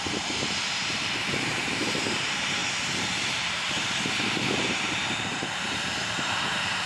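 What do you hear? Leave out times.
Jet engines of the Indonesian presidential Boeing 737 running as it rolls along the runway past the camera: a steady rushing noise with a high whine.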